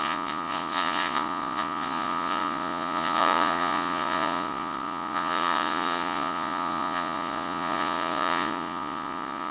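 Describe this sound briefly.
PowerKing PK0915 5-inch wood chipper, its small gas engine running steadily at full speed while the blades chip palm fronds fed in by hand. The shredding comes in irregular louder bursts over the engine.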